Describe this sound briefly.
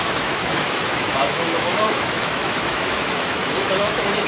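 Heavy rain falling steadily, with water streaming off a roof edge, as a continuous even hiss.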